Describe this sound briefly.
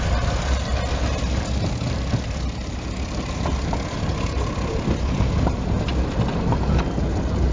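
Small battery-electric 50 cm narrow-gauge park train running along its track: a steady rumble and hiss of wheels on the rails as it approaches and passes.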